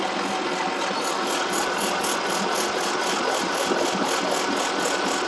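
South Bend metal lathe running slowly, its cutting tool taking the high spots off a belt-grinder wheel's rubber face. A steady machine noise with a light, rapid ticking of about five a second that becomes plainer about half a second in.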